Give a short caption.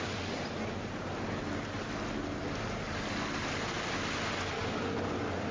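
Small sea waves washing onto a rocky shore.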